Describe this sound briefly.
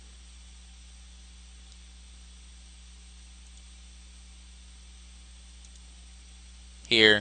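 Low steady electrical hum and faint hiss from the recording setup.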